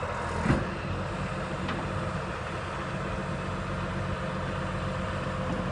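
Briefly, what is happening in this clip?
John Deere 230 hydraulic excavator's diesel engine running steadily as the boom and bucket move.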